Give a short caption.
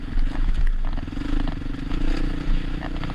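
KTM 990's V-twin engine ridden over a rough gravel and rock track, its note rising and falling with the throttle, with stones clattering and knocking under the tyres and chassis.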